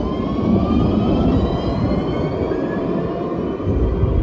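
Alstom Citadis 305 tram pulling away, its traction motors whining in a steadily rising pitch as it accelerates, over a low running rumble.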